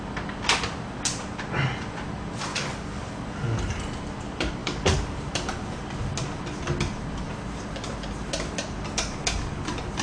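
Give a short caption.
Wire whisk stirring pancake batter in a stainless steel mixing bowl: irregular light clicks of the wires against the metal, keeping on throughout.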